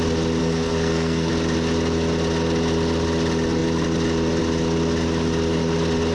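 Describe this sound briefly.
Tractor engine running a Vermeer TM disc mower on a test run after a drive-pod rebuild.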